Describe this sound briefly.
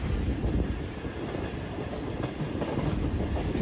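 Passenger train running along the track: a steady rumble with wheels clicking over rail joints.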